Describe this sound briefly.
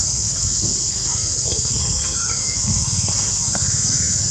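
Steady high-pitched drone of insects in the trees, over a low rumble.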